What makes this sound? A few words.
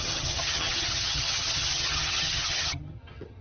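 frying food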